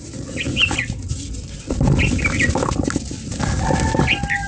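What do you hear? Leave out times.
Dry grey dirt and crumbly chunks crushed and crumbled by hand in a plastic tub, crunching and crackling as the loose dirt spills and patters back down.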